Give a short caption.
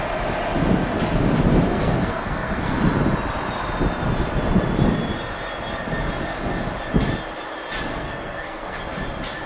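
GBRf Class 66 diesel locomotive moving slowly as a light engine, its two-stroke V12 diesel engine running with an uneven low pulsing.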